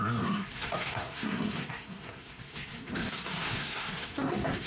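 Doberman puppies about six weeks old making small whines and low growls as they play together, with scuffling and rustling among them.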